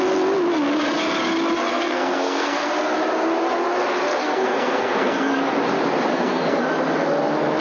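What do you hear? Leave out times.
Stock car doing a burnout: its engine held at high revs while the tires spin on the pavement. The engine note wavers slowly up and down over a steady rush of tire noise.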